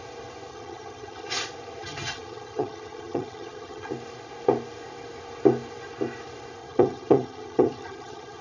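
Marker writing on a whiteboard: a couple of brief hissing scrapes, then a series of about nine short, sharp strokes over five seconds as characters are drawn.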